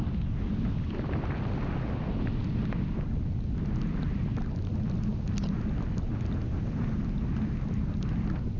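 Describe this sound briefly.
Wind buffeting the microphone of a camera on a moving car in heavy rain: a loud, steady low rumble with small scattered ticks through it.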